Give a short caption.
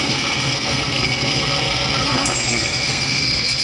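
Several hammer blows on a steel bar.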